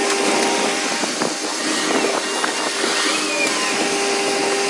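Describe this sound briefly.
Cat 340 hydraulic excavator tearing down a brick house with a demolition grapple: the machine's steady hum runs under repeated cracks and crashes of splintering wood and falling debris.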